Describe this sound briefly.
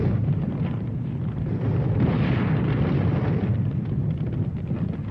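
Battle sound.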